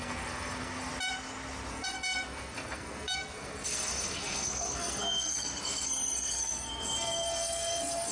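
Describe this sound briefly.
Street traffic around an electric tram, with a steady low rumble.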